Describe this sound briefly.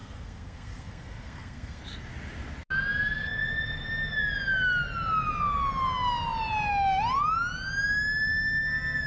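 Fire truck sirens wailing, rising and falling in pitch, several overlapping in the first part.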